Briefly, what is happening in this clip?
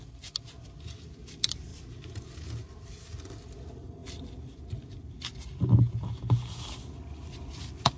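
Crushed paradichlorobenzene mothball powder being shaken and tipped out of a plastic container into a glass jar: granules pattering and scraping.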